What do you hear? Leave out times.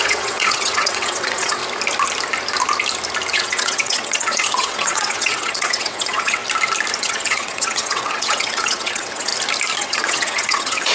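A thin stream of water trickling and dripping into a shallow water-filled ceramic bowl, a steady patter of small drips.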